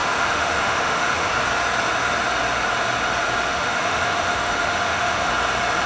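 Electric heat gun running steadily with an even rush of air, warming the plastic end fitting of a PCV hose to soften it so the fitting can be twisted off.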